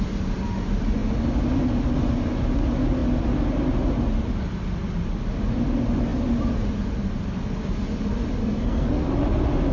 wind draft loop 2
An indoor recording of a strong wind/draft blowing through the window/door gaps, edited to loop seamlessly.
air, airflow, ambience, blow, current, door, draft, gap, gust, home, house, household, loop, nature, storm, strong, weather, wind, window